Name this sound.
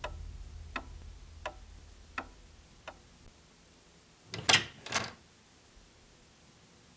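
clock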